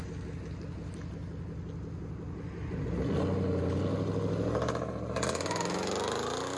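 A 2017 Nissan Titan's 5.6 L V8 through a straight-piped true dual exhaust with side pipes, running loud at low revs as the truck pulls away. It gets louder about three seconds in, then rises in pitch as the truck accelerates up the road.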